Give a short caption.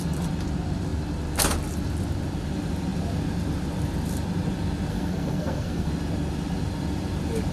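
Steady low engine rumble that runs without a break.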